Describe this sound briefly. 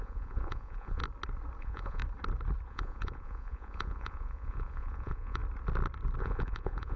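Ride noise from a camera on a mountain bike on a dirt forest trail: wind buffeting the microphone, tyres rolling on dirt, and constant rattling and clicking from the bike and its mount.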